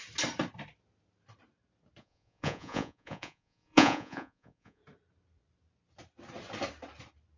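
Plastic storage containers and lids being handled and set down: several short bouts of knocking and rustling, the sharpest knock about four seconds in.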